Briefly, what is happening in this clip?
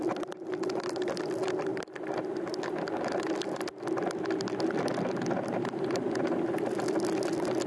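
Steady vehicle engine drone, running at an even speed with a constant low hum and brief dips in level.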